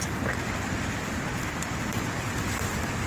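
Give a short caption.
Steady heavy rain falling, an even hiss.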